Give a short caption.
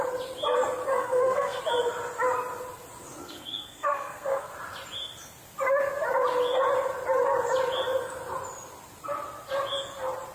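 Hunting hounds baying in a long series of drawn-out howls, the voice of hounds working a deer's scent trail.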